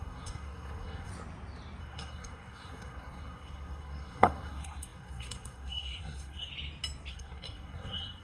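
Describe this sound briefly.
Cutlery and dishes clinking during a meal.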